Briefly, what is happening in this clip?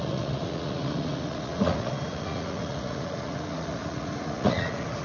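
Truck-mounted concrete boom pump's diesel engine running steadily while the hydraulic boom is moved.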